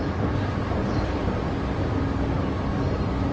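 Long escalator running, with a steady low rumble and a faint mechanical hum that grows a little clearer about halfway through.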